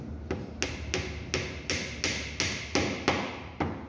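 A steel-headed hammer driving a wooden dowel into a pine plank: about ten sharp blows, roughly three a second, stopping just before the end.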